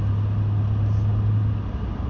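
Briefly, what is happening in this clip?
Pickup truck driving, heard from inside the cab.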